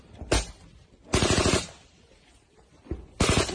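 Automatic gunfire at close range: a single sharp shot about half a second in, then a short rapid burst about one and a half seconds in, and another burst of several shots near the end.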